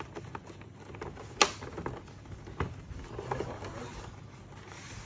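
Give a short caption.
Plastic snap-fit clips of an HP E202 monitor's front bezel clicking into place as the bezel is pressed onto the frame.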